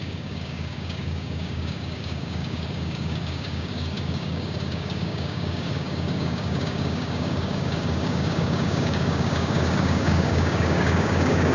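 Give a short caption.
An engine passing slowly by.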